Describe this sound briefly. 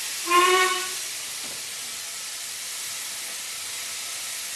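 Steam hiss from a standing 2-6-2 tank steam locomotive, heard from inside the train.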